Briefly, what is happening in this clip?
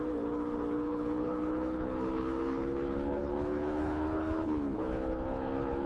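Motorcycle engine pulling under acceleration.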